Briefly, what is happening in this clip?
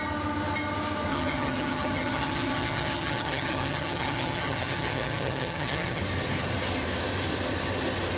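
Freight train of coal cars led by diesel locomotives, coming closer and passing.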